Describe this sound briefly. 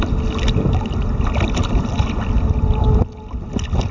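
Wind buffeting the camera's microphone on an open kayak deck: a loud, uneven low rumble.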